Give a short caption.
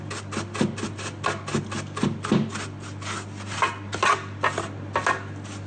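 Irregular clicks, taps and scrapes from a gloved hand working over the LED light fixture's circuit board, some sharp and loud, some faint, over a low steady hum.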